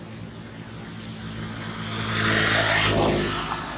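A motor vehicle driving past. Its sound swells to a peak about two and a half seconds in, then fades with its pitch falling as it goes by.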